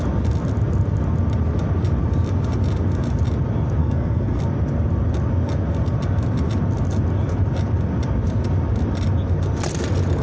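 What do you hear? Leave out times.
Steady loud rumble and rushing air noise inside the Shanghai Maglev train's passenger cabin while it travels at high speed.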